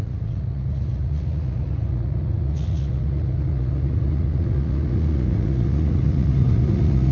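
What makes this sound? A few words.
train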